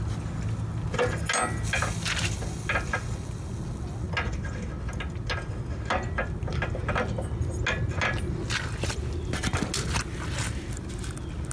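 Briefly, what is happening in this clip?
Scattered sharp metal clinks and knocks as a steel carriage pin and its hardware are handled and fitted into a disc harrow's clevis, over a steady low background noise.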